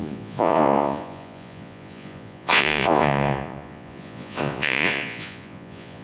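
Pool balls clacking and knocking on a Brunswick pool table during a shot that pots a ball: sharp knocks, each with a short echoing tail. One comes just under a second in, then a pair about three seconds in and another pair about five seconds in.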